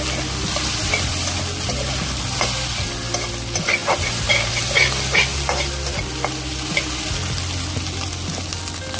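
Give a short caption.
Fried rice sizzling in a hot wok while being stirred and tossed with a metal slotted spatula, which scrapes and clicks against the pan at irregular moments.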